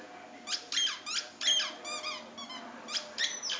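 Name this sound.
dog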